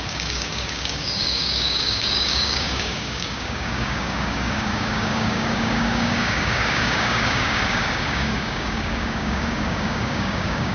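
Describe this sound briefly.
Heavy wet snow falling on a city street, a steady patter of wet flakes and drips on surfaces with the hiss of traffic on wet roads.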